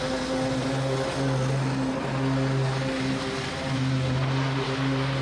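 Gasoline engine of a commercial walk-behind lawn mower running steadily under load as it cuts tall, overgrown grass.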